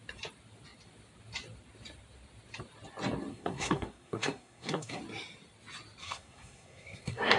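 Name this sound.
spatula scraping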